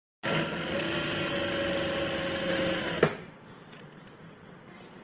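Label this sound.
sewing machine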